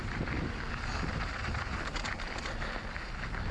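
Mountain bike rolling downhill on a loose gravel trail: steady wind noise on the microphone over the rumble and crunch of the tyres, with scattered small clicks and knocks from bumps.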